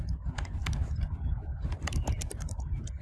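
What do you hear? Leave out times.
Typing on a computer keyboard: a run of quick, irregular key clicks over a low steady rumble.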